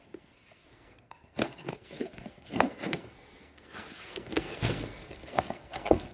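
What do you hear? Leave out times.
Packaging crinkling and rustling with scattered light knocks as coilover shocks are unwrapped and handled.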